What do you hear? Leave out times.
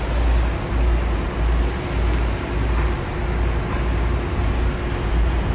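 Inside a renewed JR East E231-0 series EMU (motor car MoHa E231-138).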